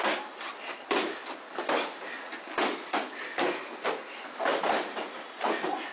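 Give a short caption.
Punches and kicks smacking into padded strike shields, several pairs hitting at once.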